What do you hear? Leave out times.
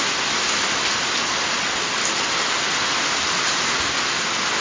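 Steady rain falling in a forest: an even hiss with a few faint high ticks of single drops.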